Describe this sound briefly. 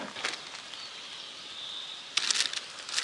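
Plastic bags rustling and crinkling as they are handled, in short bursts.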